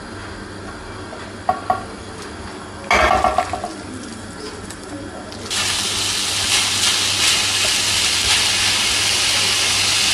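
Minced turkey escalope frying in margarine in a nonstick frying pan: a steady loud sizzle that starts suddenly about five and a half seconds in, stirred with a silicone spatula. Before that the pan is quiet apart from a few light clicks and a short clatter about three seconds in.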